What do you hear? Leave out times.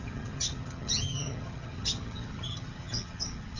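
Caged European greenfinches calling.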